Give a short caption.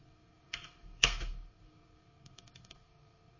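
Keystrokes on a computer keyboard, scattered clicks as a command is typed.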